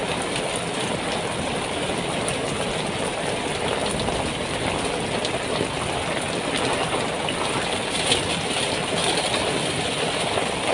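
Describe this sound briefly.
Heavy rain beating on a tent, heard from inside as a steady dense hiss, with a few sharp ticks.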